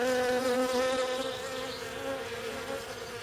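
Honeybees buzzing: a steady, even-pitched hum with overtones that starts abruptly and slowly grows quieter.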